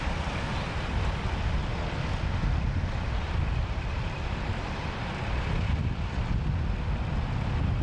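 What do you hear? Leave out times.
Heavy truck diesel engine running steadily, a constant low hum under a wash of outdoor noise.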